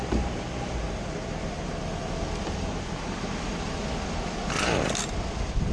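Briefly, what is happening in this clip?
A spider lift's engine runs steadily.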